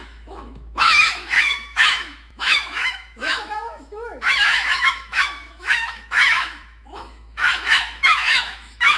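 Yorkshire terrier barking in repeated short, high yaps, about one or two a second, mixed with a toddler's laughter.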